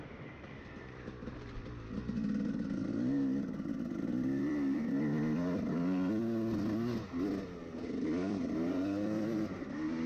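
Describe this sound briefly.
Husqvarna TC 300 dirt bike engine running under way, revving up and down with the throttle so its pitch rises and falls repeatedly.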